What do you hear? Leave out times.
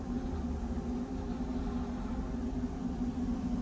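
Steady low drone of a ferry's engines and ventilation heard inside the ship, with a constant hum around one low pitch and a few faint clicks.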